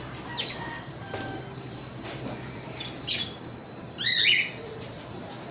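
Small pet parrots in an aviary, budgerigars and lovebirds, giving a few short sharp chirps. The loudest is a quick run of rising chirps a little past halfway.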